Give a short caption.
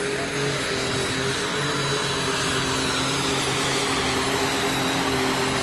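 Case IH super stock pulling tractor's multi-turbo diesel engine running flat out at steady high revs while it pulls the weight-transfer sled, with a high whine over the engine note.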